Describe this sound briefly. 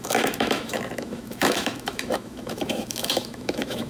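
Cardboard door of an advent calendar being picked at and pried open by hand: scattered clicks, scratches and small tearing sounds.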